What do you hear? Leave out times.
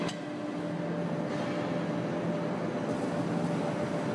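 Factory machinery humming steadily at a gas-cylinder valve-screwing station, with metal knocks and clinks as brass valves are screwed into the steel cylinders. The sound changes abruptly a few times.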